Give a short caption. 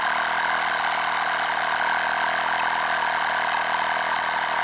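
Portable 12-volt tyre inflator, a small electric piston air compressor, running steadily as it pumps up a tyre, its gauge pressure rising.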